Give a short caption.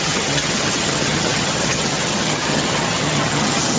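Storm-swollen floodwater pouring over a small concrete dam spillway: a loud, steady rush of churning water.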